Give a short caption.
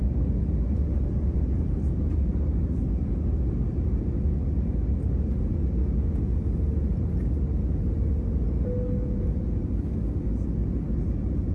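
Steady cabin rumble of an Airbus A320neo in flight: Pratt & Whitney geared-turbofan engines and rushing air, deep and unbroken, heard from inside the passenger cabin.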